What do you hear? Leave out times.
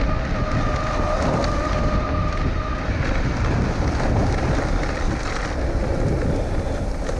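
Electric bike riding over a gravel path: a steady rumble of tyres and wind on the microphone.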